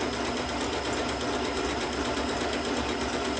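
Janome sewing machine stitching steadily at a reduced speed, sewing a feather stitch to join two fabric edges.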